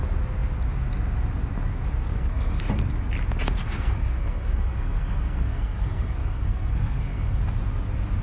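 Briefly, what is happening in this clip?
Insects chirring in a steady, high, even drone, over a low rumble. A few light clicks and taps are scattered through it.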